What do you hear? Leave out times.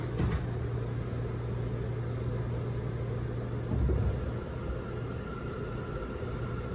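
New York City subway train running, heard from inside the car: a steady rumble of wheels on the rails with a constant low motor hum.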